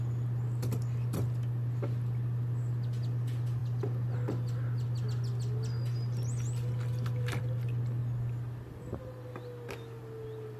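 Small hands patting and slapping shallow water in a plastic kiddie pool: scattered sharp slaps over a steady low hum that drops away about eight and a half seconds in. A few faint bird chirps come in around the middle.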